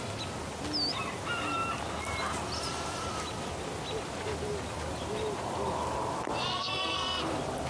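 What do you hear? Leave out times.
Kitten mewing: a few short, high, wavering mews, spread out, with faint high chirps between them.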